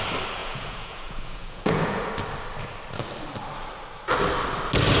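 Basketball thudding on a hardwood gym floor, four sharp impacts about a second apart, each echoing in the large hall, the last one the loudest.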